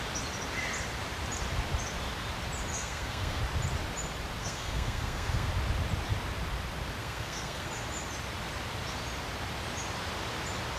At Picnic Point in north Edmonds, there's a pedestrian walkway to the beach over the tracks that run along the waterfront, but there's no at-grade vehicle crossing, so the trains don't have to slow down or even blow their whistles as they zoom past. This short, short freight train -- about a dozen cars -- can be heard blowing its horn a couple miles down the tracks at the nearest grade crossing, and then nothing -- until suddenly it bursts around the corner, wheels singing at full volume as the tracks curve sharply around the point. Just as suddenly the train has passed, and gently recedes into the distance.
Snohomish County, Washington, United States of America